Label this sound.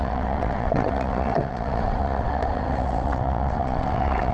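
car door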